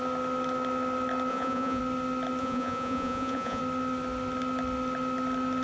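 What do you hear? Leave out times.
La Marzocco Strada EP espresso machine's pump running with a steady hum of several pitches while a shot extracts at about 9 bar in manual pressure mode.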